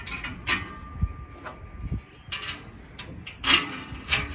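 Steel bike-rack top bar and wheel baskets clanking as they are lifted and fitted onto the mast: a handful of sharp metal knocks, one ringing on briefly just under a second in.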